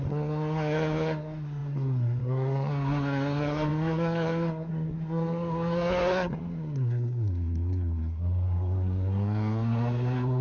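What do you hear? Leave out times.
Mini's engine under hard acceleration and lifting off through an autocross course, its note climbing and dropping again and again.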